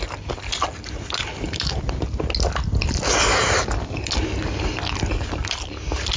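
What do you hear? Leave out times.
Close-miked eating of rice with chicken liver curry by hand: chewing and many sharp wet mouth clicks, with the squelch of fingers mixing curry into rice on a steel plate.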